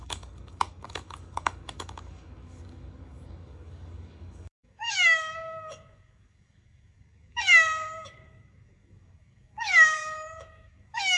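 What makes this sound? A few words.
cat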